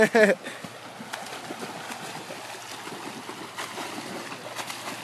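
Water splashing steadily as two swimmers race along a pool, their arm strokes and kicks churning the surface, with scattered sharper splashes. A brief loud shout opens it.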